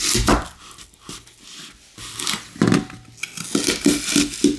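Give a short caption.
A small knife cutting fresh apples into wedges on a wooden cutting board: cut after cut through the crisp flesh, in irregular runs with short pauses between.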